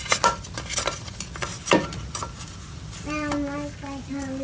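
Aluminium pressure cooker lid knocking and clinking against the pot as it is handled and fitted on: a few sharp metal clicks, the loudest about half a second and two seconds in. A voice is heard faintly in the background near the end.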